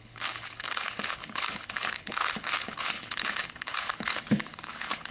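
Plastic Rubik's Cube layers being turned in quick succession by hand: a rapid, irregular run of clicks and clacks, starting about half a second in.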